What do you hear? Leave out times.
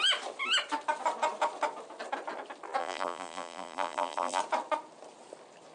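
A flock of chickens clucking, the clucks coming in quick runs with short rising calls between them.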